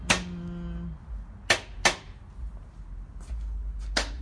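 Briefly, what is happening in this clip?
Sharp knocks of greenhouse-kit frame parts being handled and set down on a concrete patio, coming in pairs.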